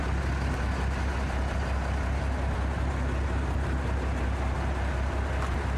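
Fishing boat's engine running steadily: a loud, constant deep hum.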